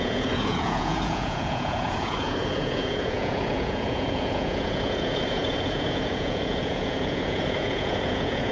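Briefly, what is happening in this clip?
Cat 980C wheel loader's six-cylinder diesel engine running under load as the loader works, its pitch shifting several times as the engine speed changes.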